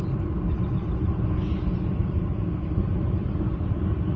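Steady low outdoor rumble, a noisy drone with no clear pitch.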